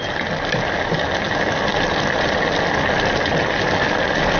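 Pot of yellow squash, peppers and onions simmering in their juices: a steady fine crackling bubble, with two light clicks about half a second in and a faint steady whine underneath.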